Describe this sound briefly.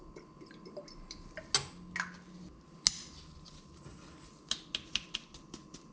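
Metal spoon clinking and scraping against a stainless steel mixing bowl while chicken is stirred in sauce.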